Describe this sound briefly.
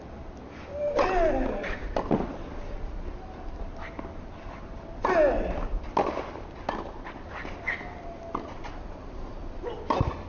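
Tennis rally.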